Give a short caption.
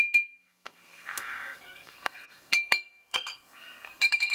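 Compressed-air blow gun hissing in three loud blasts as it drives a fidget spinner against glass bottles, with sharp clicks and short glassy clinks between the blasts.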